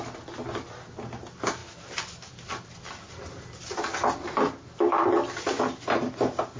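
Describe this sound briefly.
AA batteries being fitted by hand into the plastic battery compartment of a Casio SE-G1 cash register.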